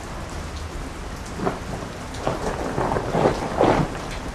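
Steady rain falling, with the nylon tent body rustling and swishing several times in the second half as it is handled and unrolled.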